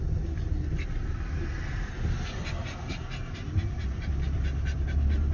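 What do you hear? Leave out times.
A dog panting steadily inside a moving vehicle, over the low rumble of the engine and road.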